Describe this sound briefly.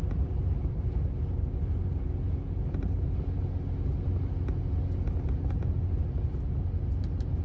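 Steady low rumble of a road vehicle driving at a constant speed along a highway: engine and tyre noise, with no change in pace.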